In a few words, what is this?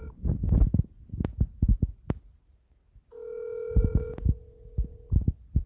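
telephone ringtone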